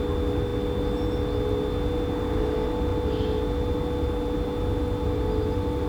Berlin Wall of Sound, Factory Oderstr-Teltow 080909
Teltow, Germany